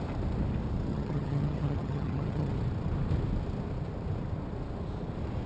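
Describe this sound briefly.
Wind buffeting the microphone of the camera on an RC plane stuck in a treetop: a steady low rumble with no motor running.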